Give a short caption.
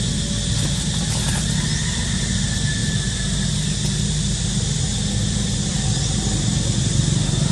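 Outdoor ambience: a steady low rumble under a steady high drone.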